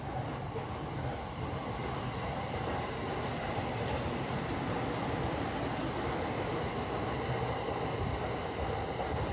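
Train running on the railway tracks beside the street, a steady noise with one short sharp knock near the end.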